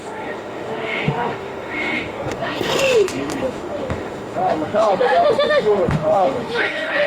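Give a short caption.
Young footballers and spectators shouting and calling out over each other during play, in high-pitched voices with no clear words.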